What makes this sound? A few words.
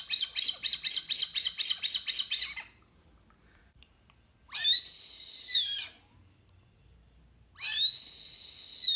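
duck call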